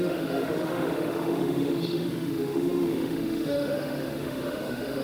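A small bird chirping, a short high chirp every second or two, over a steady low droning sound.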